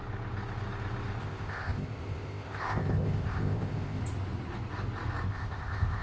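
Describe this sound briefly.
Scania 164L 580's 16-litre V8 diesel engine idling steadily.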